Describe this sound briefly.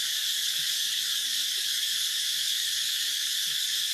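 Steady, high-pitched drone of a chorus of insects, holding the same level throughout.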